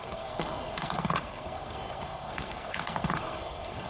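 Hand pump forcing new gear oil through a hose into an outboard motor's lower unit: two bursts of short clicking, squelching strokes about two seconds apart.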